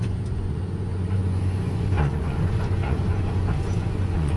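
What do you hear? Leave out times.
John Deere 200LC (Hitachi EX200) excavator's diesel engine running steadily under working load, heard from inside the cab as a loud, low drone.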